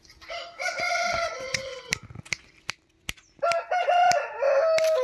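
Gamecock (fighting rooster) crowing twice, each crow lasting about two seconds and dropping in pitch at the end.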